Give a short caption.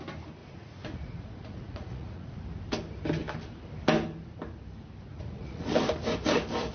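Pig lung and potato stew boiling hard in a frying pan, a steady rush of bubbling.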